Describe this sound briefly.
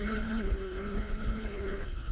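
Motocross bike's engine under hard riding, revving up and dropping back again and again with each throttle and gear change, the pitch climbing and falling throughout.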